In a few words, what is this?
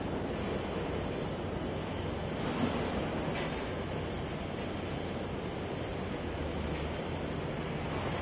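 construction site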